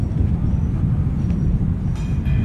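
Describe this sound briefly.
Steady low rumble of wind buffeting the microphone.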